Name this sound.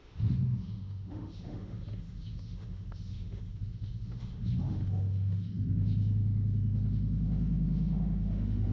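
door latch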